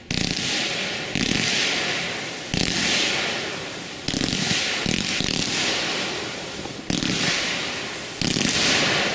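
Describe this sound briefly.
World Class 'Home Team' 500 gram fireworks cake firing its 47-shot fan.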